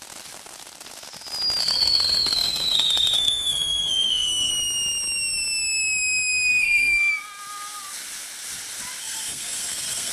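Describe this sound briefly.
Ground fountain fireworks spraying sparks with a steady hiss and crackle.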